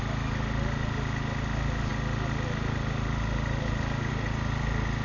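Small petrol engine running steadily at a constant speed, the power unit driving the hydraulic rescue tools, with a thin steady high whine over the low drone.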